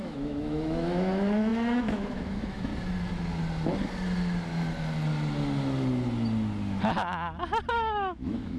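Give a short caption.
Kawasaki Z H2's supercharged inline-four through an aftermarket Villain muffler, ridden on the road.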